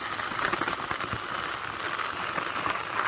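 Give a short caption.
Motorcycle running along at road speed: a steady engine hum under a rush of wind on the microphone that swells and eases, with a few light ticks.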